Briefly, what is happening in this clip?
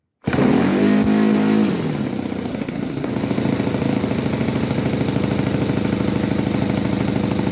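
Saito FG-21 four-stroke gas engine on a model airplane running steadily with its propeller turning, during the new engine's first break-in run. After a short gap it runs again.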